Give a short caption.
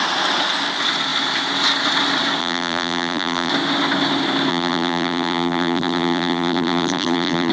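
Fendt 720 tractor's engine running under load as it pulls a five-furrow Kverneland reversible plough through the soil: a steady, continuous drone.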